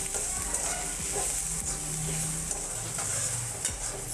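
Metal spatula stirring and scraping onions, peanuts and chillies through hot oil in a kadhai, with irregular clicks and scrapes over a steady sizzle as the turmeric and salt are mixed in.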